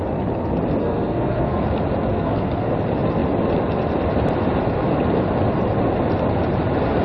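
Steady rumble of a dog scooter rolling fast over a rough wet lane, with wind on the microphone. It grows slightly louder as the scooter speeds up.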